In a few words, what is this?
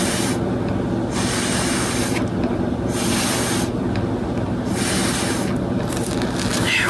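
straw blowing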